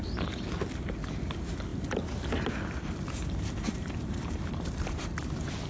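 Labrador puppies eating from plastic bowls set in a cardboard divider: faint, scattered clicks and crunches, with two sharper clicks a little over two seconds in.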